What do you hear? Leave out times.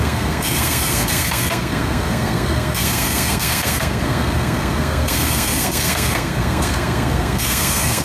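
Steen ST 828 drumstick deboning machine running in steady cycles: a constant low hum.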